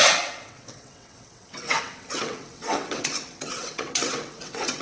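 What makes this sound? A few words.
stirring spoon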